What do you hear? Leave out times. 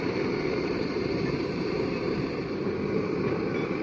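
Gas blowtorch flame burning with a steady rushing noise while a radiator tank seam is soldered.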